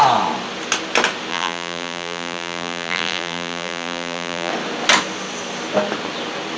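Air impact wrench spinning off the last lug nut, a loud burst that winds down with a falling whine over about half a second. Then a few sharp clicks and knocks, the loudest about four and a half seconds in, as the nut and wheel are handled.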